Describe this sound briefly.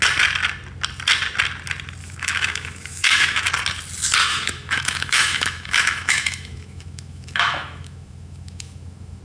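Small plastic items handled close up.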